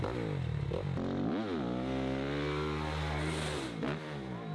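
Motocross bike engine revving hard as it accelerates up to the jump ramp. The pitch shoots up and drops back about one and a half seconds in, holds high, then falls away near the end as the bike leaves the ramp and flies.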